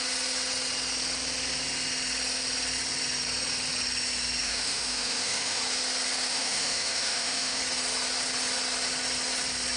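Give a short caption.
Mueller Ultra-Stick immersion hand blender switching on and running steadily with an even motor hum, whipping a homemade lotion mixture in a stainless steel bowl.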